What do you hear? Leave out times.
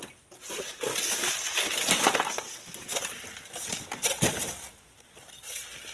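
Gravelly sand and stones crunching and scraping in irregular bursts, with sharp knocks now and then, as sand is dug and moved by hand.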